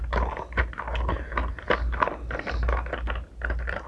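Plastic straw stirring a cold matcha milk drink in a clear plastic cup: a continuous run of quick, irregular clicks and rattles, close to the microphone.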